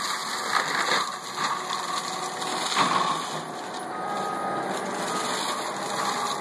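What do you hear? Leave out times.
Compact track loader running a forestry mulcher, its engine working under steady load while the spinning cutter head shreds buckthorn seedlings and brush.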